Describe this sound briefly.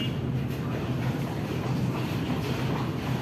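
Steady low hum and rushing noise of electric ceiling fans running in a cattle shed.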